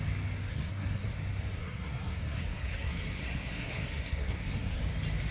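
Narrow-gauge steam train running in the distance: a steady low rumble, growing slightly louder toward the end as it comes nearer.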